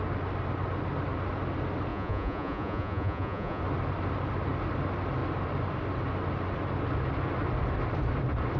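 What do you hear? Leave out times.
Steady road and engine noise of a moving car, heard from inside the cabin, with a constant low hum.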